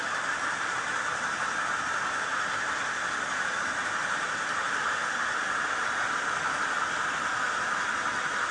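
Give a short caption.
Metal wheels of S scale model freight cars rolling along the track: a steady rolling noise with no beat, growing slowly louder.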